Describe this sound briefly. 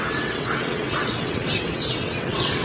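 Daytime forest ambience: several birds calling in short chirps and falling whistles over a steady high-pitched insect drone.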